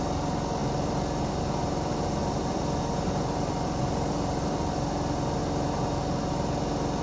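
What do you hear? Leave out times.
Zanussi ZWT71401WA washer-dryer on its 1400 spin with a load of soaking-wet towels: a steady motor whine over a low hum, holding an even speed throughout.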